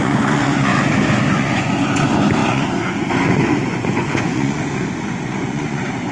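A vehicle engine running steadily under wind noise on the microphone, growing gradually quieter.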